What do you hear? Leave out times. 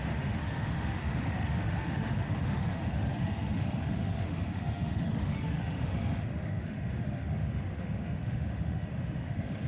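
A freight train of BCNHA covered wagons, hauled by a WAG-9HC electric locomotive, running past with a steady rumble of wheels on rail.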